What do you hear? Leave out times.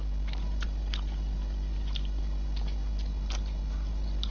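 Close-miked eating sounds: chewing and small wet mouth clicks as rice mixed with egg omelet curry is eaten by hand, with soft squishing of the rice being mixed on the plate. A steady low hum runs underneath.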